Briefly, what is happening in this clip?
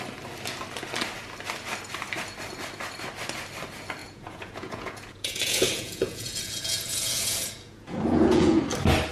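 Glass jars, a glass measuring jug and plastic storage bins clinking and knocking as they are handled and set down on kitchen surfaces.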